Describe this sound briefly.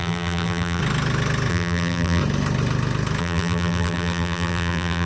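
Mahindra compact tractor's diesel engine running steadily at idle.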